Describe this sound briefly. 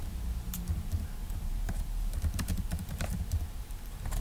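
Typing on a computer keyboard.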